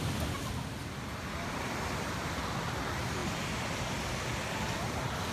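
Steady rush of flowing river water from a waterfall, with a low, unsteady wind rumble on the microphone.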